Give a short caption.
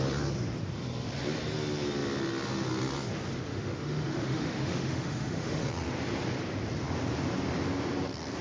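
Motocross dirt bike engines revving up and down as the bikes ride around an indoor arena dirt track, the pitch climbing and dropping again and again.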